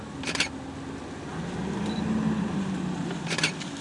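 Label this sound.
camera shutter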